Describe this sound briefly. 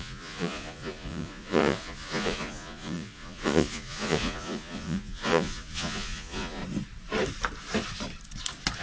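A thin wooden rolling pin knocking and rolling against a round wooden dough board as flatbread dough is rolled out, an irregular run of quick knocks and taps.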